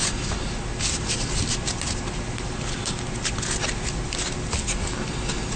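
Football trading cards being handled and flipped through by hand: a run of light, scattered card clicks and rustles over a faint steady hum.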